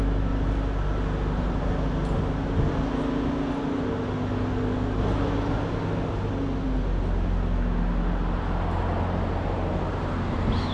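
Road traffic: vehicle engines running close by, a steady low hum whose pitch shifts every few seconds as vehicles pass.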